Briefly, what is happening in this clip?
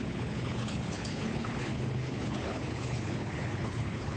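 Loud, steady mechanical rumble with a low hum under a wide hiss, as from machinery running in the workshop.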